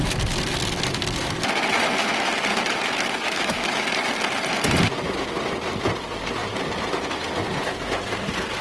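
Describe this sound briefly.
Heavy rain on a car's windscreen and body during a thunderstorm, a steady hiss over a low rumble.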